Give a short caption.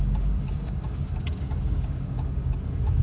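Car cabin at low speed.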